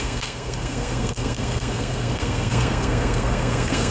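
Hands handling clip-in hair extensions and pulling off the ties that hold them: a few small, scattered clicks and rustles over a steady low hum.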